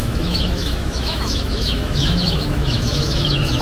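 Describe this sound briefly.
Many small birds chirping densely and continuously, a rapid overlapping chatter of short high calls, over a low steady background rumble and distant people's voices.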